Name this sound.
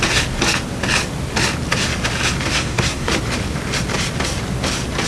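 rustling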